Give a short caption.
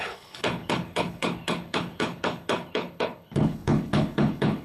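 Hammer tapping cable staples into a wooden ceiling joist to fasten an electrical cord.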